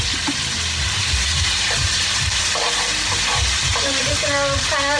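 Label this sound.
frying meat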